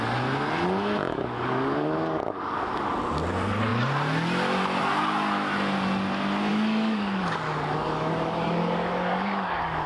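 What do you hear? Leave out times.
Car engines revving hard as cars accelerate away, the pitch climbing and dropping back at each gear change. There are three runs of acceleration.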